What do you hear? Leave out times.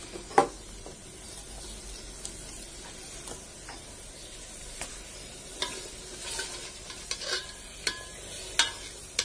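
Metal ladle scraping and knocking inside a metal handi as mutton is stirred and fried (bhuna) in its masala, over a steady sizzle.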